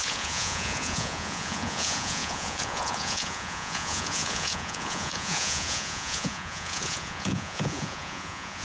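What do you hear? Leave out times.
Wind buffeting the microphone.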